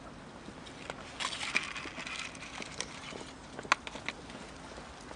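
Stray cats eating dry kibble from plastic tubs: scattered crunching, clicks and rustles, with a short rustling burst about a second in and a sharp click about three and a half seconds in.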